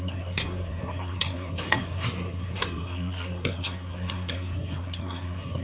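Light, irregular clicks and taps of a metal spoon and wooden chopsticks against a ceramic noodle bowl during eating, over a low steady hum.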